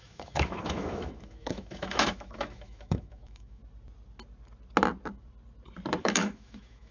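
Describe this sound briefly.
Handling sounds of a freezer being opened and searched: knocks and thumps.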